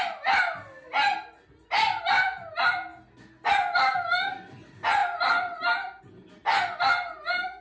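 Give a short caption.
A dog howling along to a television.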